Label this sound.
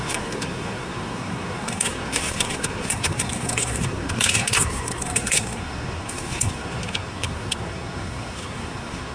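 wind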